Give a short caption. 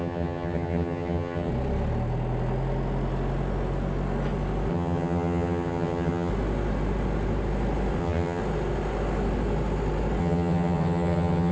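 Farm tractor's diesel engine running steadily under load while working a front-end loader.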